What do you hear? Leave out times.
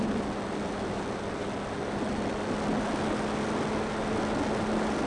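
Onboard sound of a Multiplex FunCub RC model plane in flight: its electric motor and propeller hum steadily, with heavy wind noise on the small onboard camera's microphone.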